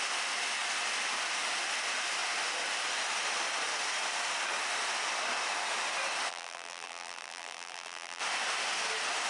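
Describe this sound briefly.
Steam locomotive blowing off through its safety valves: a steady, unbroken hiss of escaping steam, the sign of a boiler at full working pressure while the engine stands.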